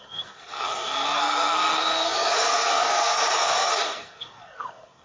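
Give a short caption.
Electric ducted fans of a Freewing F-15 model jet run up on the ground.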